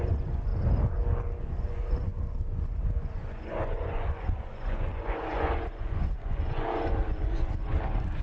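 Engines and fixed-pitch propellers of two 160 hp Van's RV-4 light aircraft droning overhead as the pair climbs into a formation loop, over a heavy low rumble. The engine note shifts in pitch a few times.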